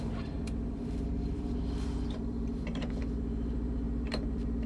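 Built turbocharged Subaru EJ22 flat-four engine of a rally car idling steadily, heard from inside its cabin, with a few sharp clicks over the idle.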